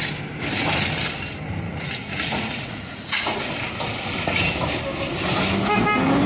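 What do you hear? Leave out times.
Mack side-loader garbage truck approaching and pulling up to the curb, its engine getting louder as it nears.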